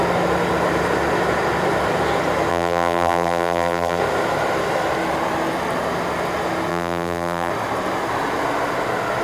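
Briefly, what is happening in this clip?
Train pulling away along the track, a steady running noise with a low hum that slowly fades as it recedes.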